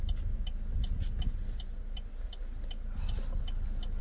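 A car engine idling as a steady low rumble, with short high pips repeating about three times a second.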